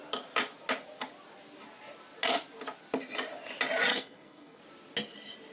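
Irregular light clicks and clacks of hard plastic knocking on a wooden tabletop as a toy robot hand grabs at a small plastic toy shark. The loudest knock comes about two seconds in.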